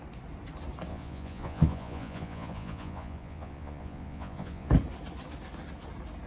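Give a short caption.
Cloth rubbing wax onto a leather shoe for a mirror shine: a steady, soft rubbing. It is broken by five sharp knocks.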